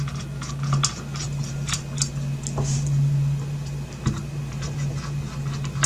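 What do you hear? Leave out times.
Small screwdriver backing out the heatsink screws on the back plate of an XFX graphics card: scattered light metallic clicks and scrapes, irregular and spread throughout, over a steady low hum.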